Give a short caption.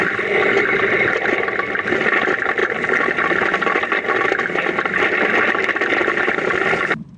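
Engine of an off-road buggy built on Subaru WRX STI running gear, accelerating and easing off on a dirt road, its pitch climbing and falling with the throttle, heard from the roadside.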